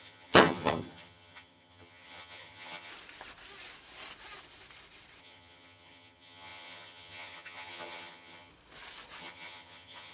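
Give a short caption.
Shop towel wiping oil off the lathe's bed ways in repeated rubbing strokes.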